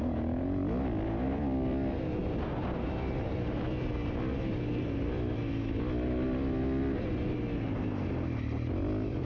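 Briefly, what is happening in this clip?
Honda CRF300L's single-cylinder four-stroke engine running under way, its pitch rising and falling again and again with the throttle.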